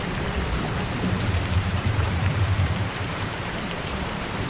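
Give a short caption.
Steady rain: an even, dense patter of drops, with a low rumble swelling now and then.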